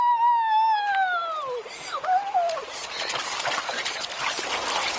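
A boy's long, high whooping shout that rises, holds and falls away, then a short second yell. After that comes splashing as he runs through shallow river water.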